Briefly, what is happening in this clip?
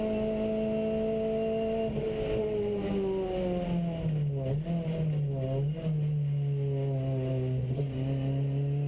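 Renault Clio Cup race car's four-cylinder engine heard from inside the cabin.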